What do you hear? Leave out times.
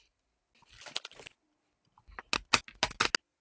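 Small metal parts clicking and rattling as a magazine release is fitted by hand into an airsoft M4 lower receiver: irregular clusters of sharp clicks with short pauses between them.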